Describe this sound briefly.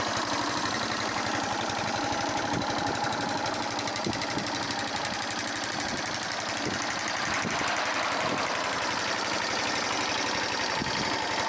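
1998 Yamaha SR125's single-cylinder four-stroke engine idling steadily.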